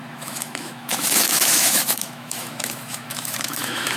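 Crinkling and rustling of the foil pouch and paper wrapper around a freeze-dried ice cream bar as it is handled, with a burst of rustling about a second in and a few sharp crackles near the middle.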